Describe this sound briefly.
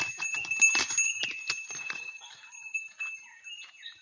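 Hooves scuffling on gravelly ground as a calf plays.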